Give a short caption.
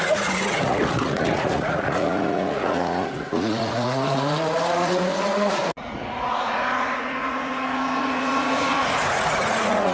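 VW Polo GTI R5 rally car's turbocharged four-cylinder engine driven hard, its note climbing and dropping with gear changes and lifts off the throttle.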